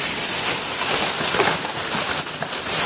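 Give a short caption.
Thin plastic shopping bag crinkling and rustling as it is shaken out.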